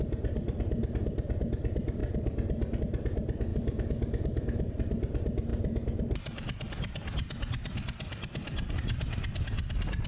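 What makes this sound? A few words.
aircraft engine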